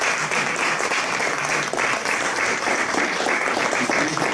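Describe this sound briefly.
Audience applauding.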